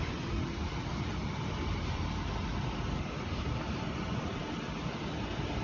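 Steady low rumbling outdoor noise with no distinct events, the kind picked up by a phone carried outdoors.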